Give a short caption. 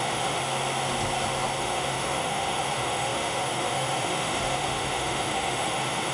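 Heat gun blowing a steady rush of hot air onto a circuit board to melt the solder under a surface-mount regulator chip.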